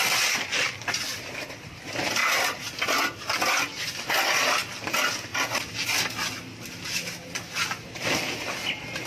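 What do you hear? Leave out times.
Flat steel plastering trowel scraping over fresh neat-cement plaster on a wall in quick repeated strokes, smoothing the final finish coat.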